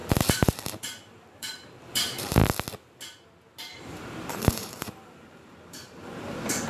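Stick-welding arc crackling as the electrode runs a bead on thin square tube against a plate, coming in irregular sharp bursts with short quieter gaps between.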